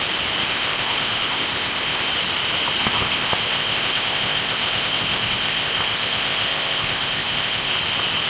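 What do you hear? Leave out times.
Wind rushing over a motorcycle-mounted camera at road speed: a loud, steady hiss, with the Kawasaki ZR-7S's engine faint underneath.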